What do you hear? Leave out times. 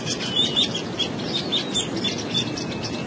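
Weaver birds chattering and chirping in dense, overlapping short calls, as at a nesting colony.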